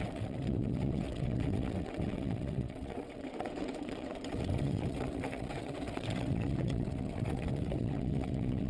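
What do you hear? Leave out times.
Mountain bike riding fast over a rough, rutted dirt trail: tyres rumbling on the ground and the bike clattering over bumps, with wind rushing over the microphone.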